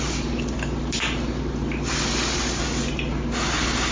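Aerosol can of spray-on hair colour hissing in three long bursts with short breaks, as the colour is sprayed onto hair. A single click comes just before the second burst.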